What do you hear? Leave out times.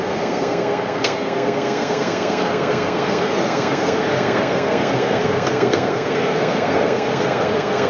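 Bombardier T1 subway car running at speed through a tunnel, heard from inside the car.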